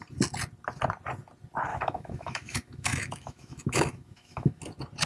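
Scissors cutting through wrapping paper: a series of crisp snips and rustling slides as the blades work along the sheet.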